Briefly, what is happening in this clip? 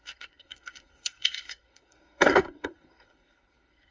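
Small metal parts of a Fichet Monocommande safe lock clicking and clinking as the lock is handled and its gear turned.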